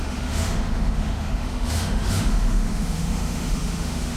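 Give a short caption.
Truck engine idling steadily.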